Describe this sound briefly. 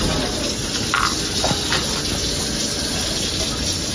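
A steady low hiss with a few light knocks and taps of paint pots and brushes on a stone counter.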